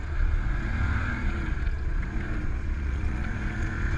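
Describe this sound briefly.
Ski-Doo MXZ Renegade 1200 4-TEC snowmobile's four-stroke engine running under load through deep powder, its pitch rising and falling over and over with the throttle, over a steady rushing hiss.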